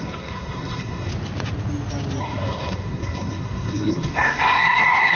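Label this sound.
rooster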